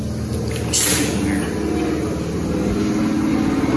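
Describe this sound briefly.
A low, steady motor or engine hum that grows gradually louder, its pitch wavering slightly.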